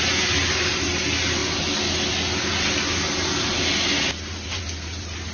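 Shower sprayer running at high pressure, rinsing a golden retriever's wet coat with a steady hiss of water; the spray cuts off suddenly about four seconds in.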